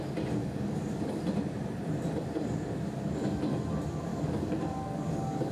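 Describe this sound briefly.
Nishitetsu 5000 series electric train running at speed, heard from inside the car: a steady rumble of wheels on the rails, with scattered clicks from the rail joints.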